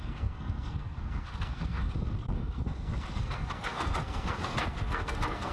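Maunsell U class 2-6-0 steam locomotive no. 31806 and its coaches approaching and passing, wheels clattering over the rail joints, getting louder and busier from about three and a half seconds in. Heavy wind rumble on the microphone runs underneath.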